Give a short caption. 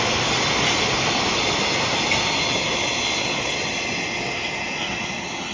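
A freight train of container wagons behind an EF66 electric locomotive rolling past.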